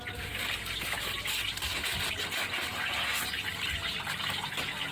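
Running water splashing and trickling, with a few sharp knocks, the loudest about two and a half seconds in and near the end.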